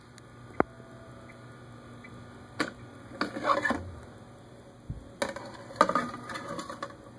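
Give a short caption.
Handling noise of a phone being moved about.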